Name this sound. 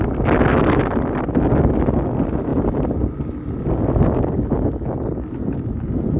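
wind noise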